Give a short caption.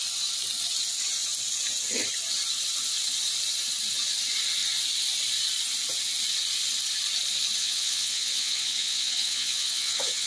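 Deer heart strips sizzling in butter in a frying pan, the sizzle building steadily louder as more strips go in. A few light clicks and taps sound as the pieces are laid in the pan.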